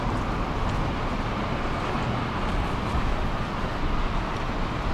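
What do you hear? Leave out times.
Steady city street ambience: a constant, even hum of distant traffic, with a couple of faint ticks.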